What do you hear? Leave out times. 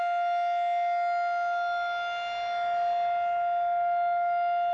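Federal Signal 2001-SRN rotating electromechanical warning siren sounding its steady alert tone at one held pitch.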